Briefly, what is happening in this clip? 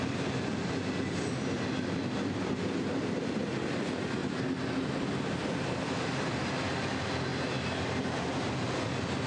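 Enclosed autorack freight cars rolling past in a steady stream: a continuous rumble and rattle of steel wheels on the rails.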